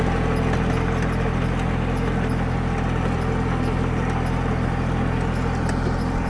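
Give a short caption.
Kubota B2440 compact tractor's diesel engine running steadily under load while it pulls a disc ridging implement through the soil.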